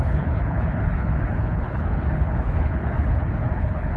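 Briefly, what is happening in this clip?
Steady low rumble of outdoor city ambience.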